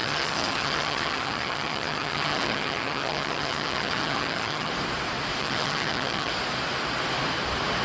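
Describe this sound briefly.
Heavy rainstorm: a loud, steady downpour, with rain falling on the corrugated metal roof overhead.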